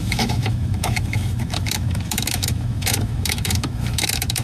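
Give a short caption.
Handling noises from car wiring and plastic parts.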